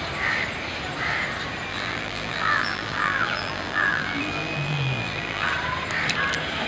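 Birds calling faintly in a string of short calls, roughly one or two a second, with a thin steady whistle joining in over the last couple of seconds.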